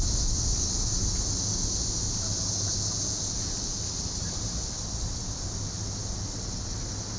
Sound effects > Natural elements and explosions
Summer trees grant 8312025
Trees at main library Columbus Ohio. Summertime. I recorded on zoom h1 essential